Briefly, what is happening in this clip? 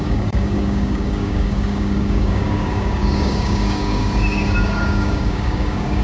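SBB Re 460 electric locomotive pulling its train slowly into the platform.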